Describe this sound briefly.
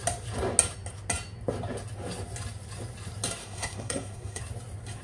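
Wire whisk scraping and clicking irregularly against the inside of a stainless steel pot, mixing flour and butter for a béchamel.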